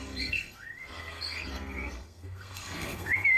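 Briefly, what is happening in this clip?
A group of young Alexandrine parakeets calling all at once: harsh squawks and screeches over rapid chatter, with a couple of short rising whistles.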